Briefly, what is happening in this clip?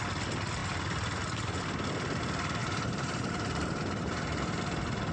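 Loud, steady rumble and rush of a moving vehicle, heard from on board, starting abruptly a moment in.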